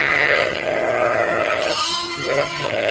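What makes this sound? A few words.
sheep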